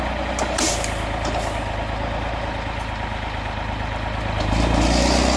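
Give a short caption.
Mercedes-Benz Unimog's diesel engine running steadily.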